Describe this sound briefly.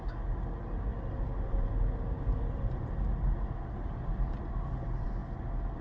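Car driving slowly, heard from inside the cabin.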